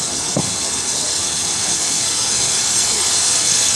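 A football kicked once, a single sharp thud about half a second in, over a steady hiss, with faint distant voices of players.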